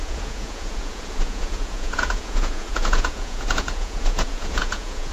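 Light clicks of computer keys being pressed, in small bunches of one to three, beginning about two seconds in and stopping just before five seconds, over a steady low hum.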